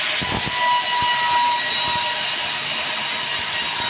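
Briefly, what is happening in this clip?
Sawmill band saw running as a white meranti log on its carriage is fed through the blade, a steady machine noise.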